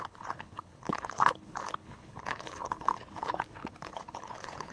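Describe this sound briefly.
A goat slurping and lapping a drink from a hand-held plastic cup.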